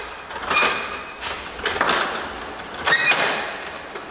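Irregular knocks and rattling at a wooden apartment door and its lock, about half a dozen hits, some with brief high metallic squeaks.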